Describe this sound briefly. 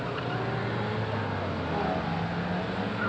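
Engines of a pack of small saloon race cars revving as they race through a bend, with tyres squealing.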